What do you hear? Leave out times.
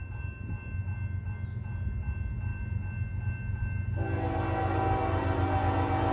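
Approaching diesel freight locomotive sounding its horn.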